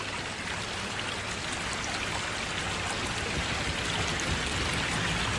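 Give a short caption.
Muddy flash-flood water rushing and splashing over rocks and down small cascades in a rain-swollen rocky valley.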